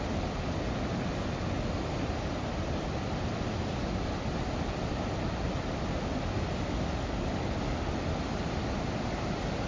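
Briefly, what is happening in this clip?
Large volume of floodwater pouring through open dam spillway gates into churning, turbulent water below: a loud, unbroken roar.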